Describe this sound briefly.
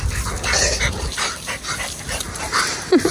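Dogs playing with balls on grass: soft, irregular scuffling and breathing noises.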